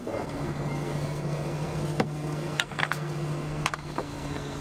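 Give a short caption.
Fishing boat's engine running steadily.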